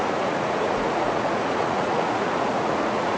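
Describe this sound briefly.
Shallow, fast river rushing over rocks: a steady wash of water.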